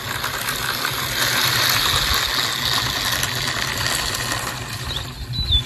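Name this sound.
model railway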